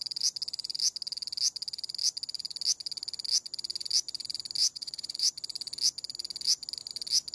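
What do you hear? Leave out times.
Large brown cicada (abura-zemi, Graptopsaltria nigrofuscata) singing.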